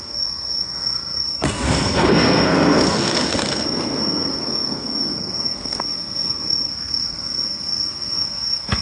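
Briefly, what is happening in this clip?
Fireworks display.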